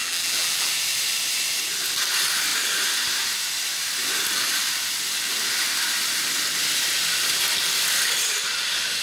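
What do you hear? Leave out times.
K'nex roller coaster train rolling along its plastic tube track.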